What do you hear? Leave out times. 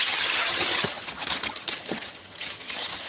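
Flathead screwdriver and fingers scraping and prying through dry soil and leaf litter, digging out a ginseng root.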